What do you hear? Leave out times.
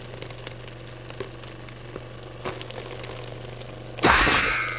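Electric fan motor running, spinning a small perforated bottle cap that flings liquid sugar syrup against the cardboard walls instead of spinning floss, with scattered light clicks and spatters.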